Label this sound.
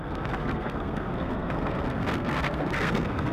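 wind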